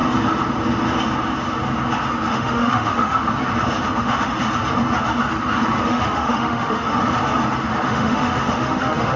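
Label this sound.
train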